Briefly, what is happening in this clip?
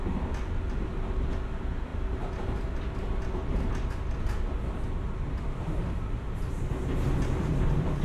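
A JR 201-series electric train heard from inside a passenger car while running: a steady low rumble of wheels on rail, with a few sharp knocks.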